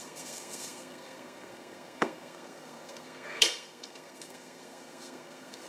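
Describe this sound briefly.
Kitchen handling sounds while raw chicken breasts are seasoned with salt and pepper: sharp clinks and knocks of dishes and utensils scattered through.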